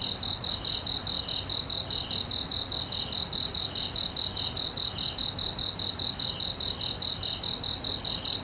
埔里鎮桃米里水上巷3-3, Taiwan - Insects sounds
Insects sounds
Zoom H2n Spatial audio